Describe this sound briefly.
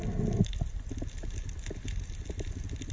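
Muffled underwater noise through an action camera's waterproof housing.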